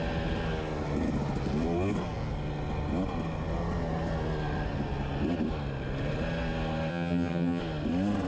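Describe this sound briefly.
Dirt bike engine revving hard, its pitch climbing and dropping again and again as the rider throttles and shifts through the gears at speed, with a low rush of wind and road noise underneath.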